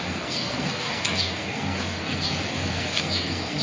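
Small birds chirping outdoors: short, high chirps repeated every half second or so, over a faint low hum.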